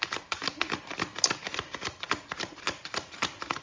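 A deck of tarot cards being shuffled by hand, giving a quick, irregular run of soft card clicks and flutters.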